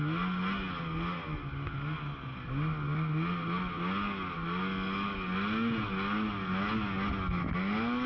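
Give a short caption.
Ski-Doo E-TEC two-stroke snowmobile engine revving under load in deep snow, the pitch rising and falling with the throttle.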